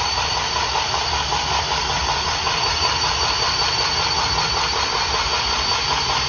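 Cordless battery-powered grease gun running steadily, its motor whining as it pumps grease into the fifth wheel's grease fitting.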